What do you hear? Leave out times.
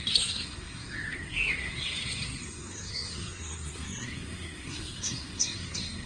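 Songbirds singing: bursts of rapid trills mixed with short chirps.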